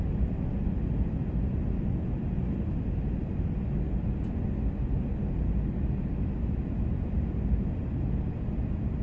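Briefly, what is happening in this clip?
Steady cabin noise inside an Airbus A320-family airliner on descent: a deep, even rumble of the jet engines and airflow around the fuselage.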